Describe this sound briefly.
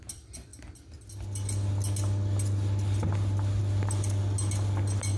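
Wooden rolling pin rolling out naan dough on a floured countertop, with faint light taps and clicks.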